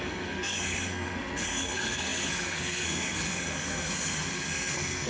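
Loaded coal train's hopper cars rolling past with a steady low rumble, their wheels squealing on the rail in high-pitched tones that set in just under a second in, break off briefly, then carry on.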